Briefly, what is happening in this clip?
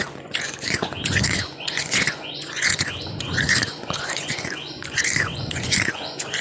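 A person chewing ice and freezer frost.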